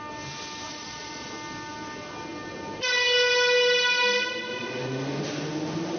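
Metro train at the platform, with a steady hum of several tones. Just after halfway the train's horn gives one loud blast of about a second and a half, the departure signal. Then the traction motors whine steadily higher in pitch as the train pulls away.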